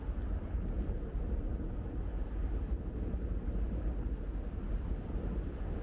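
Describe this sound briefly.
Steady city street noise dominated by a deep, continuous rumble, like traffic.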